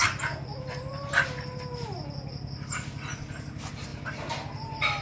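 Two long, wavering animal cries, each lasting over a second and sliding down in pitch at the end, the second starting near the end, with scattered small clicks between them.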